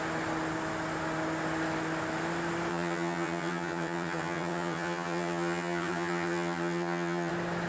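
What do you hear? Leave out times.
RC Corsair model plane's motor and propeller heard from on board in flight.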